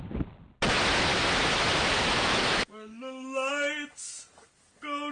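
About a second in, a sudden burst of loud, even static hiss lasts about two seconds and cuts off abruptly. A singing voice then starts, holding long, steady notes.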